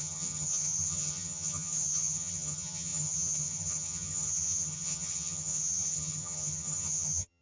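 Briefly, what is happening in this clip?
Forest insect chorus: a steady high-pitched drone that wavers up and down in a slow, regular wave, over a low rumble.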